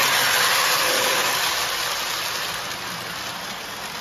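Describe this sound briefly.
Lionel O-gauge model freight train running on three-rail track.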